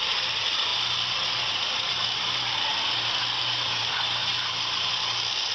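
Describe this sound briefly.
1949 Studebaker pickup's flathead straight-six idling steadily through its newly fitted conventional exhaust pipes and muffler, run so the manifold flanges and muffler can be checked for leaks.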